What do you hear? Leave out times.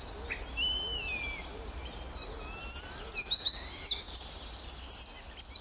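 Several songbirds chirping and singing.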